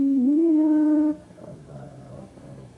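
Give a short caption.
A man's voice carrying a tune without accompaniment into a microphone.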